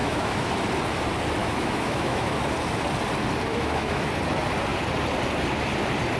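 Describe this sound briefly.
Floodwater rushing over a road in a fast, churning torrent.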